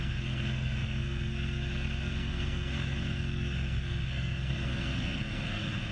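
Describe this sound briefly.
A car's engine heard from on board at speed during a track lap. Its pitch rises and falls several times as it accelerates and eases off, over a steady rush of wind and road noise.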